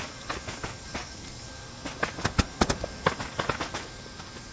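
Sharp, irregular taps and knocks of roofing work with hand tools on the roof, bunched together about halfway through.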